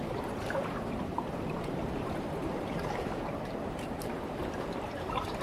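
Calm sea water lapping against rocks at the shoreline: a steady wash of water with scattered small splashes.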